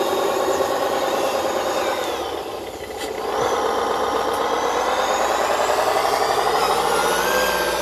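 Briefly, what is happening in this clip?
Radio-controlled model truck driving through mud, its motor sound running continuously and shifting up and down in pitch.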